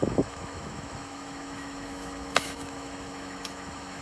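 Steady outdoor insect chirring, like crickets, over a low steady hum. A single sharp click comes about two and a half seconds in, with a fainter one about a second later.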